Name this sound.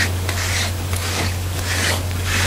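cat brush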